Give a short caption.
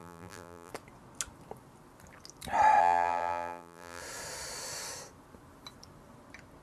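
Close-miked mouth sounds of someone eating.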